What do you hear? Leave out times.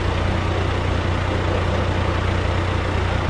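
Steady low hum of an idling engine.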